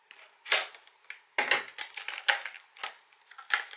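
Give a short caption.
Stiff plastic packaging of a phone case crackling and snapping in irregular bursts of sharp clicks as it is flexed and pried open by hand; the package is hard to open.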